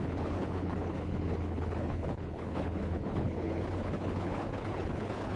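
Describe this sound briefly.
Heavy wind rush on the microphone of a moving motorcycle, over the steady low hum of the Kawasaki Z1000's inline-four engine, its pitch rising and falling a little through the bends.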